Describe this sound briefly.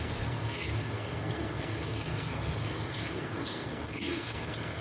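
Wet, splashing water sounds as hands work through a man's wet hair at a salon shampoo basin, coming in irregular bursts.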